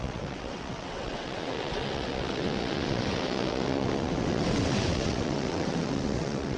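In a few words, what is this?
ocean waves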